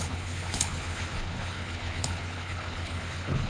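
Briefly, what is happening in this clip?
A handful of faint, irregularly spaced computer mouse clicks over a low steady hum.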